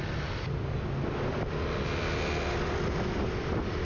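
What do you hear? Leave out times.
Steady road noise of a moving vehicle, its engine and tyres humming continuously, with wind buffeting the action camera's microphone.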